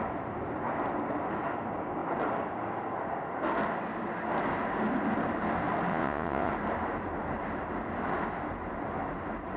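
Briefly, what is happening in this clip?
Keio Line electric train running through a tunnel with a dense, steady rumble.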